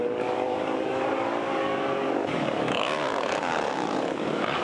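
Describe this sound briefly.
Several motorcycle and dirt bike engines running together, their pitch rising and falling as the riders work the throttles, with one bike's engine close by.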